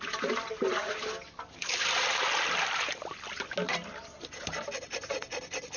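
Water poured into a metal bowl of whole fish for about a second, then hands rubbing and rinsing the fish in the water, a quick run of small splashes and scrapes against the bowl.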